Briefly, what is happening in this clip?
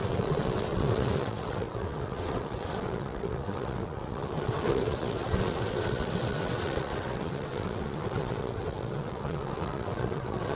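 Steady rush of airflow buffeting a camera microphone mounted on a hang glider in flight, with faint short whistling tones that come and go.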